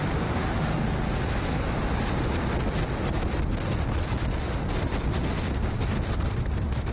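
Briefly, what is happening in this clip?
Rental go-kart running at racing speed, heard from a camera mounted on the kart: a steady, dense rumble from the kart with wind buffeting the microphone.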